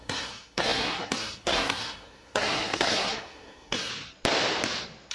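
Neptune multi-shot fireworks cake firing shot after shot, about two bangs a second, some in quick pairs. Each sharp bang is followed by a fading hiss as the stars burst.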